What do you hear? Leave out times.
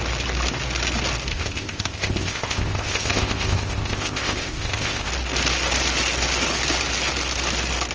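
A car driving in rain: an even hiss of rain and wet-road noise over a steady low rumble from the engine and road.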